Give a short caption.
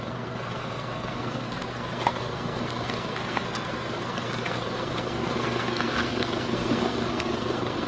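Chevrolet Colorado pickup truck's engine running at low speed as the truck reverses, growing louder as it comes closer.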